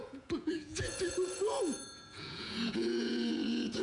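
Telephone bell ringing, with a man's voice making loud, drawn-out noises over it; the voice holds one long steady note through the second half.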